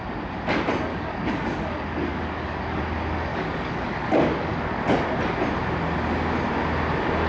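Diesel engines of a Class 165 Turbo multiple unit running with a steady low hum that grows slowly louder, with a few sharp knocks, the loudest about four seconds in.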